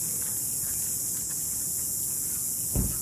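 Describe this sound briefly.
Steady high-pitched chorus of insects buzzing.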